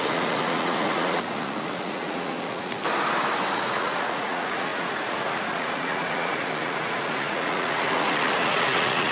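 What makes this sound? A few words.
traffic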